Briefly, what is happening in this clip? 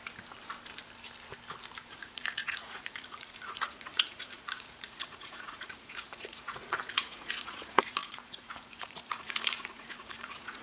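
Miniature Pinscher puppy chewing and gnawing a piece of raw chicken: irregular wet smacking and sharp clicks of jaws and teeth, with a faint steady hum underneath.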